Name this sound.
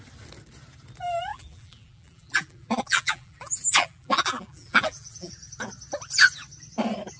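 animal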